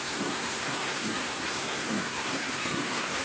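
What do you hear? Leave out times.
Steam-hauled passenger train pulling away along the line: a steady hiss.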